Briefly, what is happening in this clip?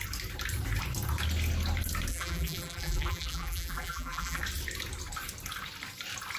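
Hot liquid chocolate agar-agar pudding being poured in a thin stream from a plastic measuring jug into small plastic cups: a faint, steady trickle with many small clicks, over a low rumble.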